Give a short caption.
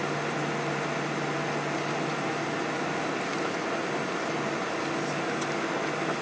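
Steady airliner cabin hum while taxiing: jet engines at low power and the cabin air system, with a few faint constant tones under an even rush.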